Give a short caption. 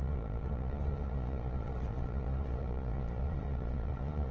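Steady low hum and rush inside a parked car's cabin: the engine idling with the air conditioning blowing, and a few faint clicks.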